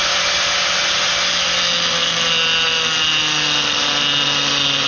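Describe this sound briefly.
Angle grinder cutting into a boat's wooden transom, running loud and steady, its pitch slowly sagging as it works under load.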